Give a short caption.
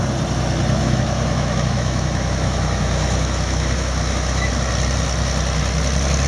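Rába-Steiger 250 articulated tractor's diesel engine idling steadily.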